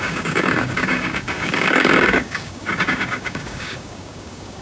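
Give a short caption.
Paint marker tip scratching faintly across a chalk-painted globe in four short strokes, the third one longer, as letters are traced.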